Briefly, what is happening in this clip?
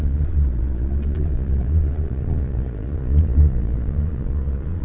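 Car driving along.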